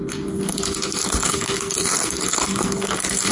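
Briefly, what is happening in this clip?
Foil wrapper of a Topps Gypsy Queen trading-card pack crinkling as it is opened and the cards are pulled out.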